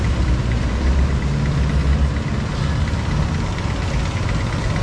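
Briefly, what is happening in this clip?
Street traffic noise, a steady low rumble, with two short vehicle-horn toots.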